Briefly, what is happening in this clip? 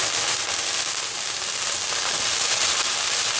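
Chopped okra sizzling in hot oil with fried ginger, turned with a spatula: a steady frying hiss with occasional light scrapes.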